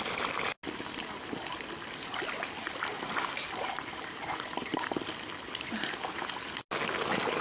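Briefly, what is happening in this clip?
Cooking sounds in several short cuts.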